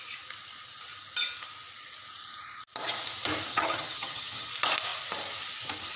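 Onions, garlic and green chillies frying in ghee in a metal kadhai, sizzling while a metal spatula stirs and scrapes through them. After a brief break about two and a half seconds in, the sizzling comes back louder and steadier.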